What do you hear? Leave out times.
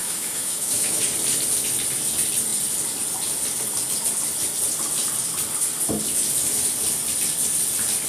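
Water running and splashing steadily, with a bright hiss and many small drips and splashes.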